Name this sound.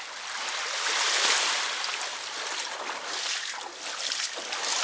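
river waves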